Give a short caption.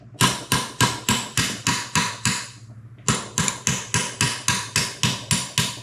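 Hammer tapping a steel pin out of a 1939 Ford transmission case: one tap.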